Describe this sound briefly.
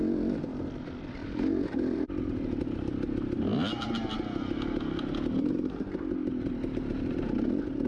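Dirt bike engine heard close up while riding, its pitch rising and falling as the throttle is worked on and off.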